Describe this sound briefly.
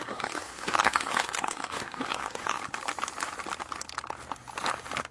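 Plastic parts bag crinkling and rustling as hands rummage in it for a small washer: a dense run of crackles that gradually thins out.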